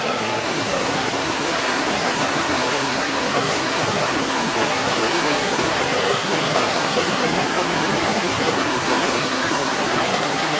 Soundscapes > Nature
garden strong wind ile callot
generlae ambiance of wnd in vegetation, big trees and shrubs.
field-recording, garden, gusts, nature, outside, trees, wind